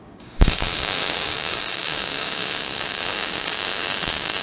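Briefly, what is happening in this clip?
A quiet stretch with a faint hum and a single click.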